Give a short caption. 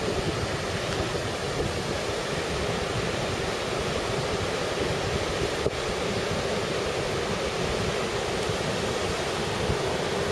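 Steady rush of surf breaking and washing over a sandy beach in the shallows, with wind on the microphone.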